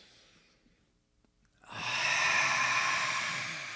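A man breathes in with an audible rush of air that tails off. About two seconds in he lets out a long, loud, breathy open 'ah' with his voice low beneath it, fading slowly: the fiery, intense 'ah' exhale of the Qigong fire (heart) healing sound.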